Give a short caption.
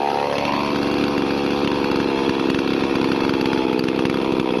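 Farmertech/Huztl MS 440 clone two-stroke chainsaw cutting through a big hardwood round at full throttle.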